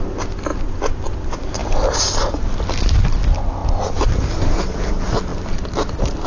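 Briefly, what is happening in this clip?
Close-miked eating: crunchy chewing of chicken Philly cheesesteak filling.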